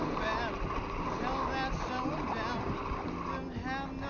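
Spinning reel being cranked while a fish is played on a bent rod, with faint, indistinct voices in the background.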